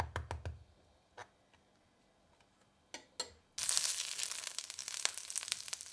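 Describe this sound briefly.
Metal spoon clicking against a glass bowl and scraping mayonnaise across crisp toast, in short separate strokes with a few sharp clicks.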